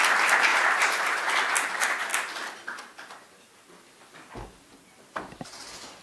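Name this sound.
applause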